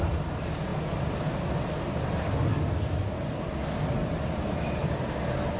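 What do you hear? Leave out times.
River rapids ride: a steady low rumble of churning water and ride machinery as the round raft drifts slowly along the channel.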